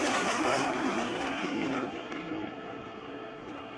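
Single-engine F-16 fighter jet passing low, its engine noise loudest in the first two seconds, then turning duller and slightly quieter as it moves away.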